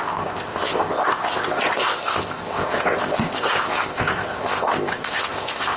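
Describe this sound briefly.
Harbour waves lapping and sloshing: a steady wash of water broken by frequent irregular splashes and gurgles.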